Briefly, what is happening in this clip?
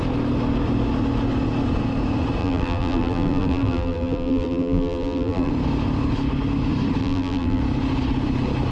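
Engine of an off-road vehicle running under way, its pitch rising and falling repeatedly as the throttle and speed change.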